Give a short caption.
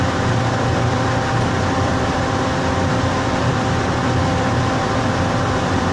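Loud ventilation fan inside an inclined elevator car, a steady rush of air with a steady hum in it.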